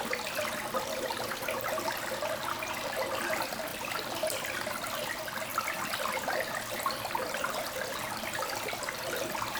Into a cement underground mine, a small river is flowing. It's going in an hole, what we call in spelunking french word "a loss".